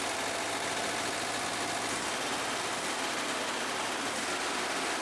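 Freshly rebuilt 1967 Volkswagen 1600 air-cooled flat-four engine running steadily on a run stand. Its carburetors are not yet balanced and its ignition timing still needs correcting, though it sounds pretty good.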